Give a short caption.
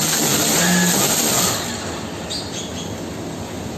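Gardena electric grass trimmer whirring as it cuts, its motor speeding up and easing off in bursts.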